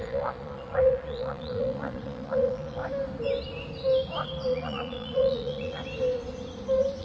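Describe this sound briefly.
Swamp ambience: a steady chorus of calling frogs, with birds chirping and twittering in bursts over it.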